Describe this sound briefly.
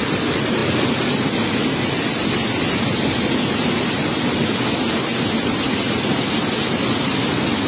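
River in flood: fast, muddy floodwater rushing past in a loud, steady rush of noise.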